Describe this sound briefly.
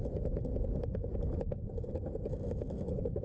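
Longboard wheels rolling on a concrete sidewalk: a steady low rumble with frequent short clicks.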